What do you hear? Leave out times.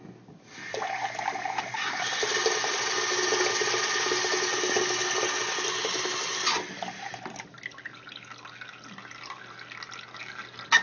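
Bathroom sink tap running into water pooled in the basin.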